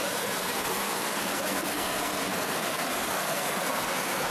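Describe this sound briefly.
Steady rush of river water flowing over the rocks of a waterfall stream.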